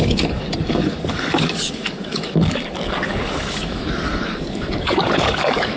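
Kayak paddling: a double-bladed paddle dipping and pulling through the water, with several sharp knocks of paddle and gear against the plastic hull.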